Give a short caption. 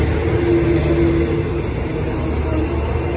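Thai railway Hitachi diesel-electric locomotive and its passenger coaches rolling slowly past as the train pulls into the station: a steady low engine drone with a humming tone and rolling noise. It fades gradually as the locomotive moves on and the coaches go by.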